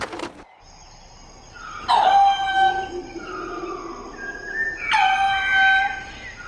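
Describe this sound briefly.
A string of bird calls.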